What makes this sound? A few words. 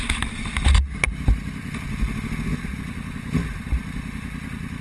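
motorcycle engine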